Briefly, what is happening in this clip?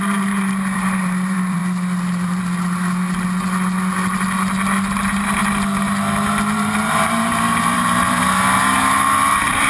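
Honda CBR1000RR Fireblade's inline-four engine running hard on track, its pitch sagging and climbing slowly a few times as the throttle is eased and opened, with steady wind rush over the tank-mounted camera.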